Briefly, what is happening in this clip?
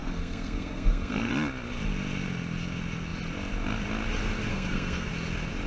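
Suzuki RM-Z450 single-cylinder four-stroke dirt bike engine running under way, its note rising and falling several times with throttle and gear changes, over wind rushing past the helmet camera.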